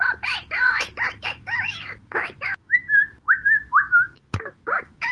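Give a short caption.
A quick run of high, bird-like chirps.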